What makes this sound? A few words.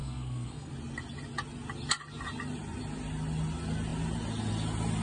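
vehicle engine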